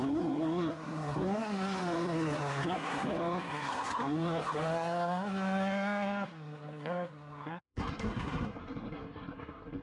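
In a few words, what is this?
floodwater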